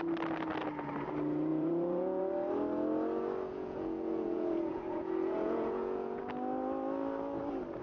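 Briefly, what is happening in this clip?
Lamborghini Gallardo LP 560-4's V10 engine, heard from inside the open-top cabin, its pitch rising and falling again and again as the car is driven hard around cones.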